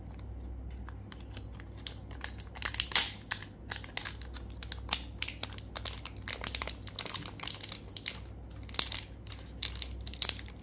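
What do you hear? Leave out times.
Plastic wrapper of a pack of mini watercolour marker pens crinkling as it is handled and opened by hand. The crackling comes in several bursts with short pauses between.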